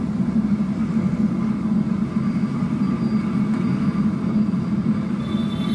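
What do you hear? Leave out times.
Banana chips deep-frying in a large iron kadhai of hot oil over a burner: a steady, loud, low bubbling noise.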